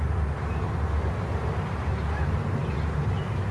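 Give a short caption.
Outdoor background noise.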